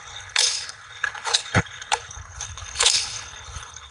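Handling noise: about five sharp clicks and knocks over four seconds, the two loudest about half a second in and about three seconds in.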